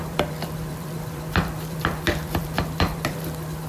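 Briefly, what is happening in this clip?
Wooden spoon mixing cooked rice in a glass bowl: soft squishing of the rice, with about ten irregular light clicks as the spoon knocks the glass.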